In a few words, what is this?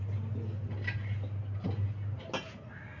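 cooking pots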